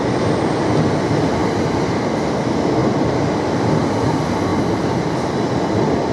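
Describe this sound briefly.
Electrostar electric multiple-unit trains moving along the platform: a steady rumble of wheels on rail.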